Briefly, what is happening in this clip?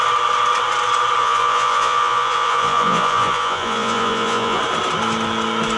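CNC-converted mini mill running a peck-drill program with the spindle on, a steady mechanical whine.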